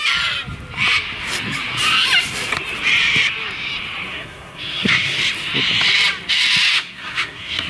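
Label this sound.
bird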